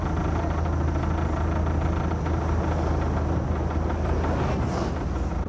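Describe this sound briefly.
Open-top double-decker tour bus's engine running, a steady low hum under a dense rushing road and wind noise heard from the top deck.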